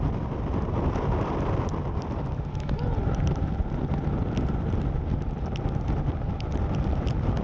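Heavy wind buffeting the microphone and driving rain on a small open boat in a squall, as a steady loud rush with a deep rumble, dotted with many sharp ticks of raindrops striking close by.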